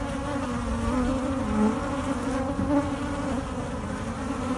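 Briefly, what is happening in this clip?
Many honeybees buzzing steadily close up, a droning hum that wavers slightly in pitch.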